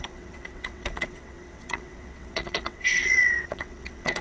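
Computer keyboard keys clicking in short scattered runs as a few digits are typed. About three seconds in, a brief squeaky sound slides down in pitch and is the loudest thing heard.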